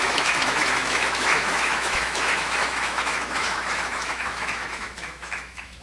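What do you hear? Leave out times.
Audience applauding steadily.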